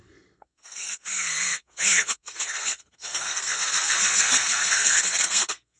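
Electric drill running in four runs, three short and then one of about two and a half seconds, drilling a hole through the bead roller's plate.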